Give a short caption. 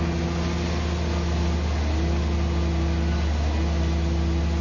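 Large band sawmill running and cutting through a thick hardwood slab: a steady low motor hum.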